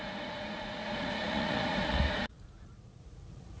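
A mains electrical appliance drawing about 5.6 amps AC runs with a steady whirr, rising slightly in level. It cuts off abruptly about two and a half seconds in, leaving faint room tone.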